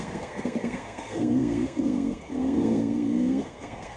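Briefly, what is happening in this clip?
Enduro dirt bike engine revving hard under load, the pitch rising and falling quickly with short breaks as the throttle is worked over rough forest ground.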